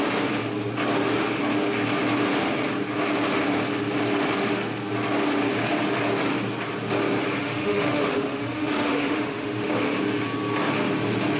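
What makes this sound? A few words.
plastic grinder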